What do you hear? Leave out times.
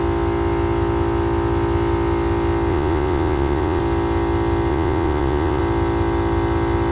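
MaxiTrac 300 L/min 12-volt portable air compressor running steadily under load, pumping air into a flat truck tire. Its motor and pump make an even, unchanging drone.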